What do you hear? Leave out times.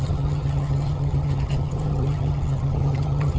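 Steady engine and road rumble heard from inside a Citybus bus on the road, with a deep, constant hum and faint clicks and rattles from the bus body and fittings.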